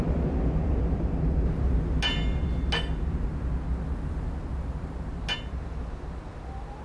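Three light clinks with a short ringing, the second under a second after the first and the third about two and a half seconds later, over a low steady rumble that slowly fades.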